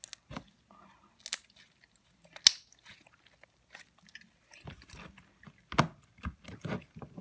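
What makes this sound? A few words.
slime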